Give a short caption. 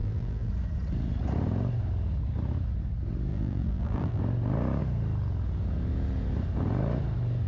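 Harley-Davidson motorcycle's V-twin engine pulling away and riding off, a loud low rumble whose pitch rises and falls several times as it revs.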